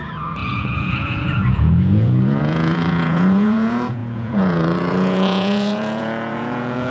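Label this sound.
drift car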